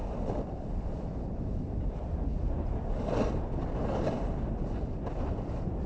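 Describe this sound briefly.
Wind rushing over the microphone of a skier moving fast downhill, with the hiss and scrape of skis on snow swelling with each turn.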